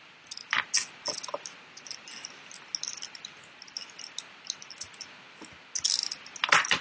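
Plastic segments of a 48-piece Rubik's snake puzzle clicking and rattling as they are twisted, with a few sharper, louder clacks near the end.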